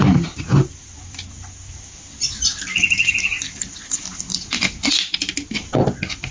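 Apple cider vinegar poured from its bottle onto chopped tomatoes in a ceramic bowl: a couple of sharp clicks as the bottle is handled, then a run of small pattering splashes of liquid. A short high chirping sound comes about two and a half seconds in.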